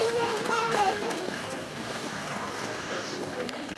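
A small child's high-pitched voice babbling and chattering for about the first second and a half, then a steady street background with faint voices.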